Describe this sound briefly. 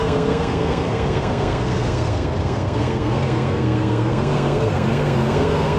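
Dirt late model race car's V8 engine at racing speed, heard from inside the car.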